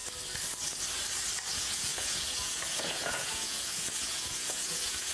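Sliced lamb sizzling in oil heated above 150 °C in a wok, stirred with a wooden spatula. The sizzle builds over the first second, then holds steady: the sign that the oil is hot enough for flash stir-frying.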